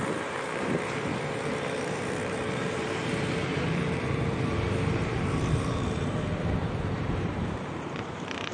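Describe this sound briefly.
Steady jet-engine roar of an Emirates twin-engine wide-body airliner climbing out after takeoff.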